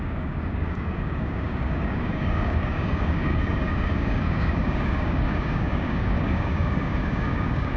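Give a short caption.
A GWR Intercity Express Train (Class 800/802) passing at a distance.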